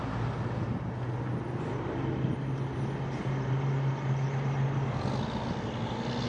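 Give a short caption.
Fire engine responding to a call.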